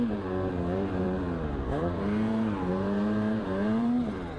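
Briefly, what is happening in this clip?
Ski-Doo snowmobile's 850 two-stroke engine revving up and down as the throttle is worked through deep powder.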